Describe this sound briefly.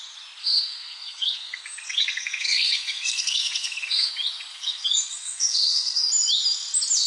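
Many songbirds chirping and singing together in a dense chorus of short repeated calls and trills.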